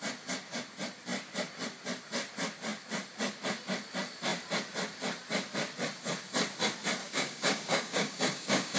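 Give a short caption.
NSWGR C35 class steam locomotive 3526 hauling a passenger train.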